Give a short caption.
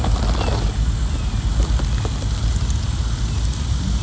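Tyres of an RC rock crawler creeping slowly down a rock face, faint scattered clicks and scrapes over a low steady rumble.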